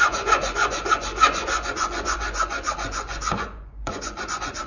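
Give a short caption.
Metal hand file rasping back and forth along the edge of a 3D-printed plastic letter-opener blade in quick, short strokes.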